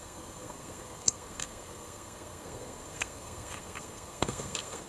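A few light clicks of a thin metal pin and wooden sticks against a small plastic candy mold as it is handled, the pin working the set candy loose around the sticks. One sharp click comes under one and a half seconds in, and a quick cluster of clicks comes about four and a half seconds in.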